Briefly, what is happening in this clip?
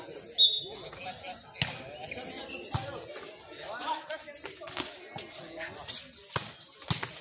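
A volleyball being struck during rallies on an outdoor concrete court.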